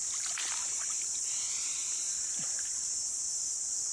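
Water sloshing and splashing as the mesh fish trap is handled and moved in a shallow stream. A steady high insect drone runs underneath, and there is one sharp click about half a second in.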